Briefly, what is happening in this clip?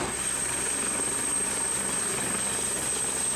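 Airbus helicopter running on the ground with its rotors turning: a steady turbine whine over rotor and engine noise.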